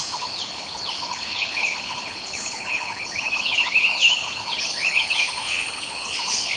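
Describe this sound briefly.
A chorus of wild birds calling and chirping.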